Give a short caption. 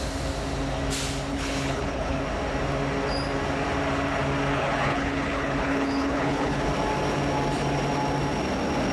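Diesel freight locomotives passing close by with their engines running.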